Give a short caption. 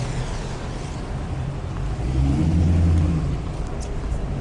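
City street traffic: a motor vehicle passes close.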